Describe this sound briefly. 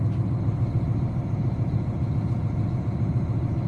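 Inside a SOYA limited express diesel railcar as it pulls away from a station and picks up speed.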